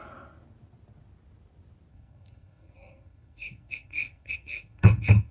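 White plastic tube connector being handled and turned in the hands, giving a run of short high clicks or squeaks, about four a second, that start about halfway through. Two dull knocks come in among the clicks.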